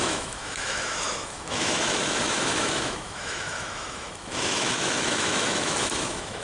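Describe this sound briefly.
Long breaths blown through a hollow stick onto a glowing ember to burn out the bowl of a wooden spoon.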